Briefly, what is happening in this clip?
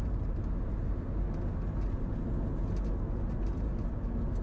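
A car driving on a road, heard from a dash cam inside it: a steady low rumble of road and engine noise, with a few faint clicks.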